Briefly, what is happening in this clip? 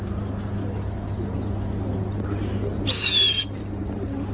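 Domestic pigeons at the loft: faint cooing and a few short high chirps over a steady low hum.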